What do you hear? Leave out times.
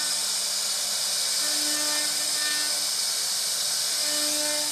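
CNC router spindle running steadily with a high whine as its bit carves a relief pattern into a wooden panel.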